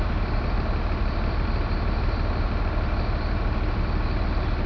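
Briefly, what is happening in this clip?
Mercedes-Benz MBE906 inline-six turbo diesel running at raised speed with a steady high whine.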